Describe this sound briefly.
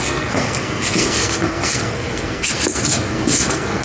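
A dog playing with a chew toy on a tiled floor: scattered light knocks and clicks of the toy and paws on the tiles.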